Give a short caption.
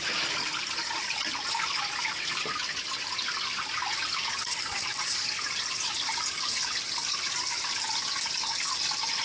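Water from an aquaponics loop-siphon drain pipe running into a sump tank.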